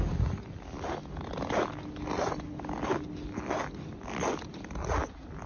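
Footsteps crunching in packed snow, a steady walking pace of about one and a half steps a second.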